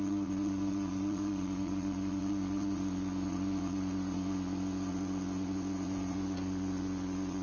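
CNC T4 rotary tattoo pen running at a steady speed while its needle pulls a line into practice skin: an even, unchanging motor hum.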